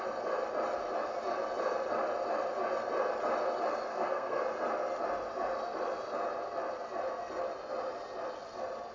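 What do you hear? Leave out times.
Sampled steam-engine sound from a Quantum Titan model-railroad sound decoder, played through small onboard speakers.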